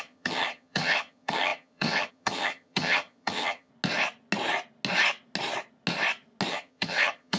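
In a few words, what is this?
knife sharpener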